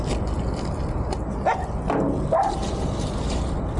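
Stray dogs yipping: a few short, pitch-bending yelps about two seconds in, over a steady low rumble.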